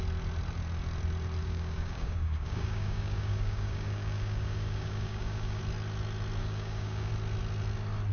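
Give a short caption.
Honda Super Cub C125's single-cylinder four-stroke engine and exhaust running steadily while riding, picked up by a recorder mounted on the bike.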